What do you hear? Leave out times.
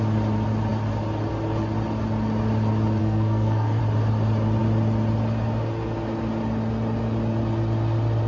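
Kawasaki FX730V V-twin engine of an Exmark Lazer Z E-Series zero-turn mower running steadily while mowing, a loud, even drone that swells and eases slightly.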